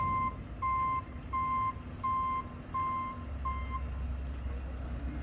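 A vehicle's reversing alarm beeping at a steady pace, six even beeps a little under one a second, stopping about four seconds in. A low engine rumble sets in just before the beeping stops.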